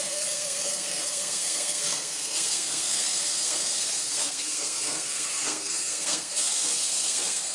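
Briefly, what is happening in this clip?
Steam hissing steadily from Bulleid West Country class steam locomotive No. 34092 as it draws slowly past.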